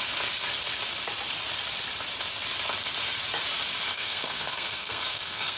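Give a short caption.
Dried salted anchovies in sambal sizzling in a nonstick frying pan while being stirred with a spatula: a steady frying hiss with scattered light clicks and scrapes from the spatula.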